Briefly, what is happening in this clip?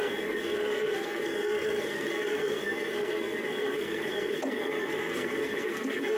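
Rostock delta 3D printer's stepper motors whining as it prints at speed, a steady tone under higher tones that rise and fall over and over as the head moves.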